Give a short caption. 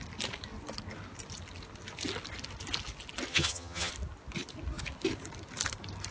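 Soggy plastic wrapping being peeled and torn open by rubber-gloved hands: irregular crinkles and crackles with a few sharper clicks.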